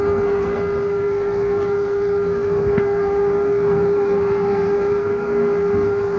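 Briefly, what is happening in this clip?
A homemade electric egg incubator running: a steady, unchanging hum on one held tone with fainter overtones.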